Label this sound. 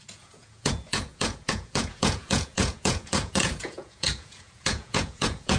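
mallet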